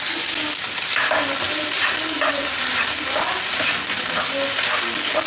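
A utensil stirring and scraping pasta around a black nonstick frying pan, with irregular scrapes and clicks over a steady sizzle from the hot pan.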